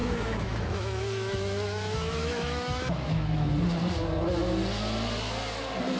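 Sport-prototype hillclimb racing car accelerating hard uphill toward the camera. The engine pitch climbs, drops sharply on a gear change about two and a half seconds in, then climbs again through the next gear.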